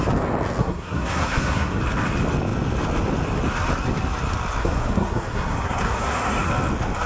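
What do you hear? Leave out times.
Kawasaki KX250 dirt bike engine revving hard and easing off again and again as it is ridden, heard from on board the bike.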